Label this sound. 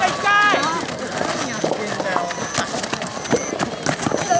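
soccer game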